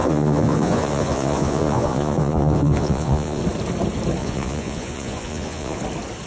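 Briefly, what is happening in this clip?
Monsoon rain falling steadily.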